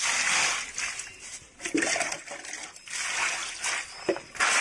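Water poured from a plastic jug splashing over snails in a plastic colander and draining onto concrete, in a few separate pours as the snails are rinsed by hand.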